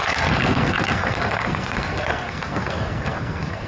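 Audience applause dying away into scattered claps, with faint crowd voices underneath.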